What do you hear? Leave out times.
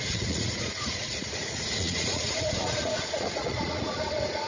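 Steam locomotive working along the track, with a steady hiss of steam from its open cylinder drain cocks over the low rumble of the engine.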